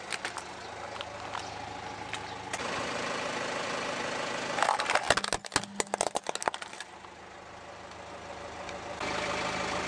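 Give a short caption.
A car engine running at idle while its tyre rolls over plastic toys. Several times a burst of sharp cracking and crunching breaks in as a toy is crushed under the tyre.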